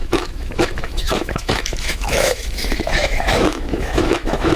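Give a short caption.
Biting and chewing a slab of frozen matcha ice with a crushed-ice topping: a continuous stream of many quick, hard crunches.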